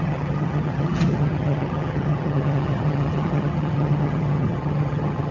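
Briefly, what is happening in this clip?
Steady road and engine noise heard inside the cabin of a vehicle driving at speed.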